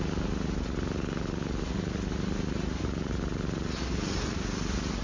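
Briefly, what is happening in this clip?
Domestic cat purring steadily while being stroked on the head.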